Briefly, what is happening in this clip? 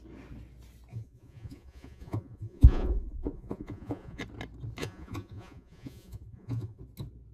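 Hands fitting a replacement HID bulb into the back of a Volkswagen Tiguan headlight housing: scattered small plastic clicks and rattles.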